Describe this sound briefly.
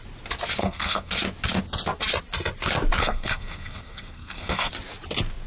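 A deck of tarot cards being shuffled by hand.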